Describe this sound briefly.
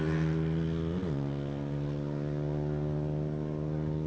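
Bajaj Pulsar NS200's single-cylinder engine at full throttle on a quarter-mile drag run. Its pitch climbs through each gear and drops sharply at each upshift, with several shifts that come further apart in the higher gears.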